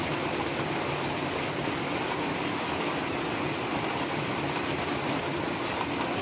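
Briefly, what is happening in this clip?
Heavy rain falling steadily on a house roof and yard, with water pouring off the roof edge.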